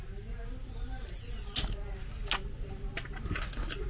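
Protective plastic film being peeled off the rear touchscreen of a DJI Osmo Action camera: faint handling and crackling, with a sharp click a little before the middle and a couple of lighter ticks after it.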